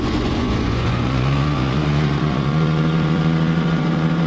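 Single-cylinder four-stroke engine from a Bajaj Pulsar motorcycle driving a homemade boat, revving up over the first two seconds and then holding a steady high note as the boat gets up to speed. It runs through a bare exhaust pipe with no silencer, which makes it very loud.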